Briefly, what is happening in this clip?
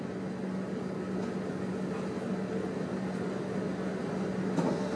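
Running noise inside a train driver's cab: a steady hum with irregular sharp clicks and knocks, several of them in quick pairs.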